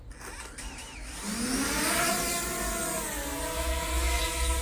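A DJI Mavic Mini drone's propellers spin up. A rising whine starts about one and a half seconds in and settles into a steady hum of several tones.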